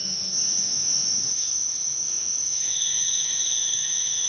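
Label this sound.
insects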